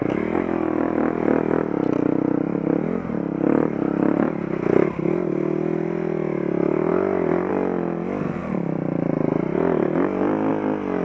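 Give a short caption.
Enduro dirt bike engine under way, its pitch rising and falling repeatedly as the throttle is worked over rough ground. Occasional knocks and clatter come from the bike over bumps.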